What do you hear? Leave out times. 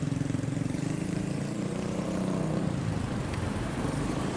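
Street traffic: cars and a motorbike passing close by, with engines humming steadily.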